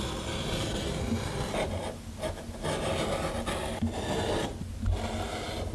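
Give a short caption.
Soft rubbing and clicks of cotton cloth being ironed and cut.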